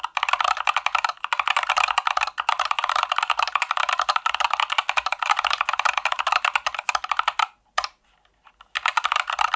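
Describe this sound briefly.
Typing test on a YMDK Wings Alice-style split mechanical keyboard with Boba U4T tactile switches in a stiff integrated 1.5 mm aluminium plate and XDA keycaps: a dense run of sharp, clacky keystrokes, crazy loud.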